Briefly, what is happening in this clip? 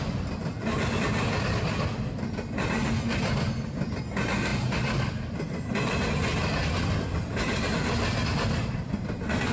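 Double-stack intermodal train's well cars rolling past: a steady low rumble of steel wheels on rail, broken by recurring clattering clacks as the wheel sets pass over the rail.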